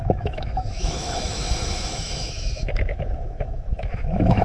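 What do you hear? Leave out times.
Scuba diver breathing through a regulator underwater.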